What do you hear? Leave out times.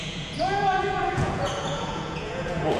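Basketball bouncing on a gym floor during live play, with repeated sharp bounces, and players' voices calling out, echoing in a large hall.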